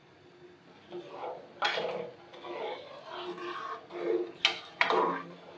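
Slotted metal spoon stirring a wet semolina halwa mixture in a metal karahi, scraping and knocking against the pan, with a sharp metallic click about four and a half seconds in.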